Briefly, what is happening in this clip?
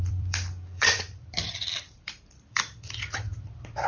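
Plastic slime tub and its lid being handled, giving sharp clicks and snaps.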